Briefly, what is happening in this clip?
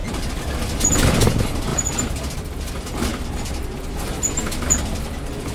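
City bus driving, heard from inside the cab: a steady low rumble of engine and road, with occasional knocks and rattles from the bus body.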